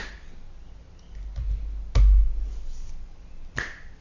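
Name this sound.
keyboard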